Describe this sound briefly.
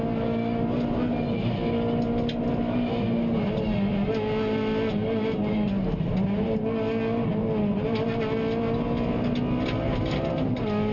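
Honda Civic Type-R Group N rally car's four-cylinder engine at racing speed, heard from inside the cabin, with road and tyre noise.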